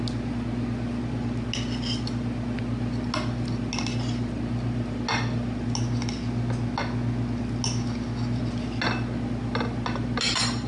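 A kitchen knife clinking against a ceramic plate while fresh mozzarella is cut into pieces: a dozen or so scattered light clicks, with a sharp one about five seconds in and a quick cluster near the end. A steady low hum runs underneath.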